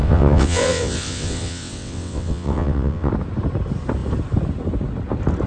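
Wind buffeting the microphone: a gusty low rumble that eases about one and a half seconds in and builds again near the end. A short faint tone sounds about half a second in.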